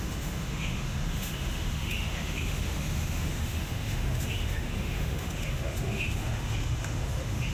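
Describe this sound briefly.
Small birds chirping, short separate calls scattered through, over a steady low background rumble.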